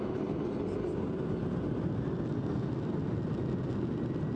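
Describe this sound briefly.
Boeing 737-900ER heard from inside the cabin.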